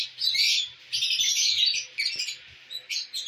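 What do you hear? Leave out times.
Caged lovebirds chattering.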